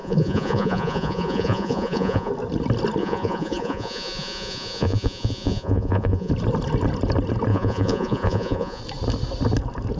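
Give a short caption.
Scuba diver's regulator breathing underwater.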